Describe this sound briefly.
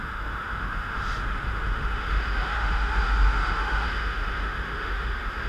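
Steady airflow buffeting a paraglider pilot's body-mounted camera microphone in flight: a constant low rumble under an even rushing hiss.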